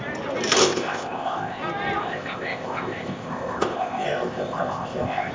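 Indistinct voices of people talking and calling over one another, no words clear, with one sharp knock just under half a second in.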